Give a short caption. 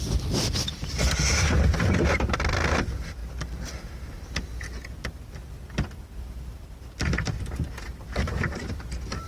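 Newly hatched chicks peeping with short, high cheeps now and then.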